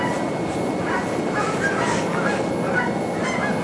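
A flock of birds calling in the distance: many short calls, overlapping and scattered, over a steady background hiss.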